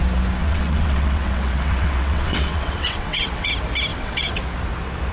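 A bird calling a quick run of about seven short, high chirps midway through, over a steady low background hum.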